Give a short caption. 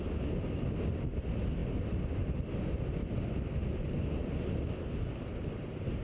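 Wind buffeting the microphone of a cyclist's helmet camera while riding: a steady, low rushing noise.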